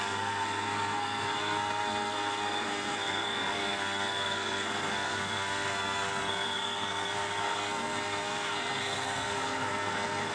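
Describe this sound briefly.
Moped engine running at a steady cruising speed, its pitch rising and falling only slightly.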